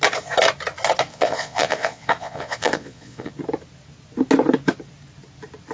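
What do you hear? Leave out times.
Hard plastic bento box pieces clicking and knocking together as they are handled and fitted.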